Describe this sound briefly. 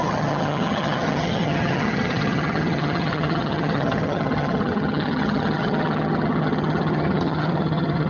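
Motorcade vehicles and traffic passing along a city street.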